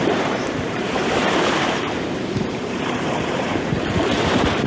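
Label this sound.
ocean waves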